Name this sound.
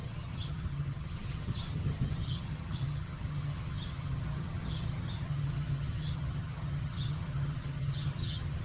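aerosol spray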